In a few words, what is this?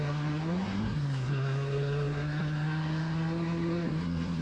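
car engine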